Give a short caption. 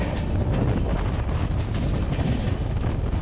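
Running noise of a moving Shatabdi Express passenger train heard from the open coach door: steady rumble with the wheels clattering over the rail joints, and wind rushing past the microphone.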